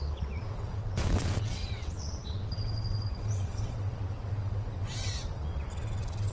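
Birds calling in a woodland ambience: a few short, harsh, crow-like calls spaced a few seconds apart over a steady low rumble, with a brief rush of noise about a second in.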